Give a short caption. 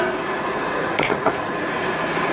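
Electric stand mixer running steadily, its motor humming as it kneads shortcrust tart dough with the water just added.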